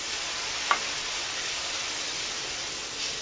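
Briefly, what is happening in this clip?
Hot sauce sizzling steadily in a non-stick frying pan as water is poured in.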